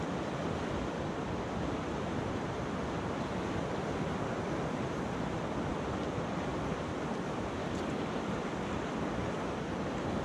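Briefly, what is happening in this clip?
River water rushing steadily over a pebble bed, an even, unbroken rush.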